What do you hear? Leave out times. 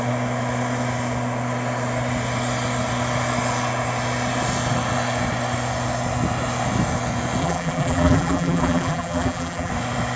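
Stihl SR 420 backpack mist blower's two-stroke engine running steadily at high revs, its fan blowing spray mist out of the nozzle: an even, unchanging drone that fades a little as the sprayer moves away.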